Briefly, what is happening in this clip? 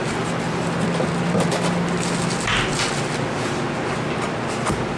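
Food-prep handling sounds: scattered light clicks and knocks of metal utensils and a tray over a steady low hum of room noise.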